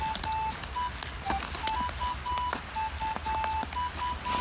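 Sharp clicks from handling a fabric backpack's buckles and straps, over a run of short, clear whistled tones at slightly shifting pitches, about two or three a second. The loudest click comes near the end.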